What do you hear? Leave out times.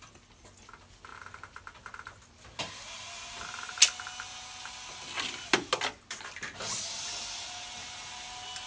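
Workbench handling noises: scattered sharp clicks and knocks of tools and parts.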